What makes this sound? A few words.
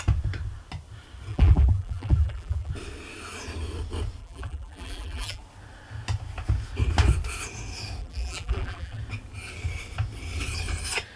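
whetstone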